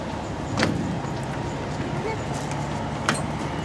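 Two sharp knocks, one about a second in and one near the end, over a steady low outdoor rumble.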